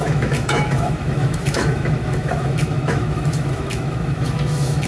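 Diced onion sizzling in melted butter in a saucepan, with a few sharp knocks of a wooden spatula against the pan and bowl, over a steady low hum.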